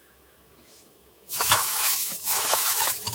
Kneading dough in metal pot
Performed foley recording of a person kneading or mashing corn dough in a metal pot.
Sennheiser 416 into Neve Portico, Reaper.
masa, maiz, amasando, table, pot, metal, olla, foley, hands, recording, knead, kneading, dough